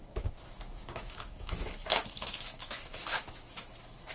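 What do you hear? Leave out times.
A foil trading-card pack wrapper being torn open and peeled away, crinkling and crackling in repeated bursts, with small clicks and taps of the cards being handled.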